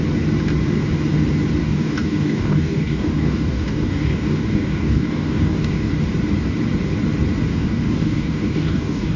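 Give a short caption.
Steady low rumble inside the cabin of a Boeing 737-800 taxiing onto the runway, its CFM56-7B engines at taxi idle.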